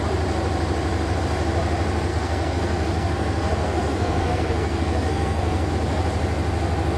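An engine idling steadily with a low, even throb.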